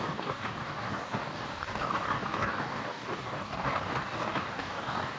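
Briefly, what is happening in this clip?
Passenger train running at speed, heard from an open coach window: a steady rush of wind and wheel-on-rail rumble, with a constant irregular clatter of the coach and track.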